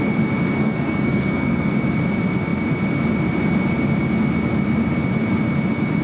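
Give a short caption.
Tupolev Tu-154B-2's Kuznetsov NK-8-2U turbofans heard from inside the cabin in flight after take-off: a loud, steady deep rumble of engine and airflow noise with a steady high whine laid over it.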